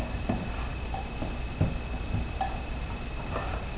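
Wooden spoon stirring sticky pizza dough in a stainless steel mixing bowl, working in the olive oil, with irregular soft knocks and scrapes of the spoon against the bowl.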